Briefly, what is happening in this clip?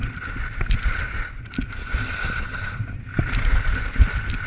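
Snowboard sliding and carving over packed snow close to the camera, the edge scrape swelling and easing with each turn, with scattered sharp clicks and knocks from the board and mount.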